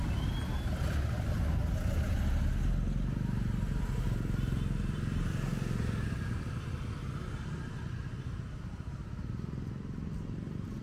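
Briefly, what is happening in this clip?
Street traffic.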